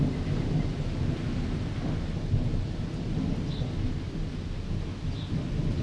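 Thunder from a passing thunderstorm rolling as a continuous, uneven low rumble, with two faint short chirps about three and a half and five seconds in.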